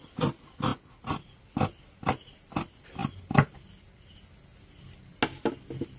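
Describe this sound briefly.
Scissors snipping through stretch knit fabric along a curved neckline.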